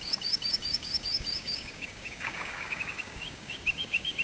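Songbird singing runs of quick, evenly repeated chirping notes, about five a second, the first run higher-pitched than the later ones.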